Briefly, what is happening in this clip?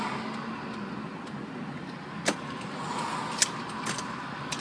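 A car driving, heard from inside the cabin: steady road and engine noise.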